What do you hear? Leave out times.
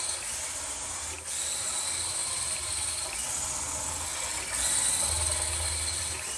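Panda Hobby Tetra X1 RC crawler's electric motor and gearbox whining as it drives and slides across a hardwood floor, the whine changing pitch with the throttle over a steady hiss of tyres and gears.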